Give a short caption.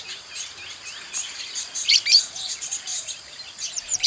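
Budgerigars chirping and chattering in many short high calls.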